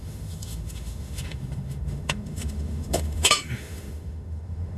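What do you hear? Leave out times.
Sharp metallic clicks and clinks as a clutch release bearing and release fork are handled and fitted in a gearbox bell housing.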